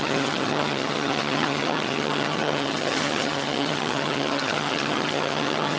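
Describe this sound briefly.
Steady hiss of fish-market background noise with a low steady hum under it, and scattered light taps and rustles as shredded garnish is spread on a plate.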